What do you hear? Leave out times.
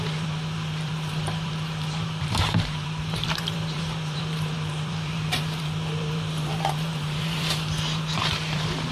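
Pieces of marinated fish being handled and set down on a metal baking tray: scattered short taps and soft wet knocks, a few louder ones, over a steady low hum.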